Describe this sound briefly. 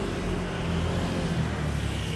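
A car engine running close by as a vehicle moves past.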